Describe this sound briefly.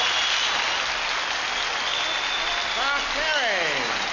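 Concert audience applauding after a big-band jazz number.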